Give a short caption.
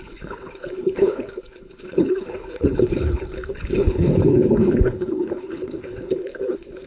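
Water sloshing and gurgling in irregular surges over a low steady hum.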